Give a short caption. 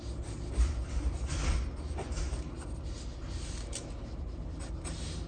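Pencil sketching on paper: the lead scratches across the sheet in quick, irregular strokes, with a few soft knocks of the hand against the paper and desk.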